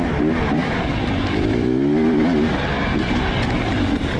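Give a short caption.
Dirt bike engine heard up close from the rider's helmet, revving up and down over and over, its pitch rising and falling quickly as the throttle is worked.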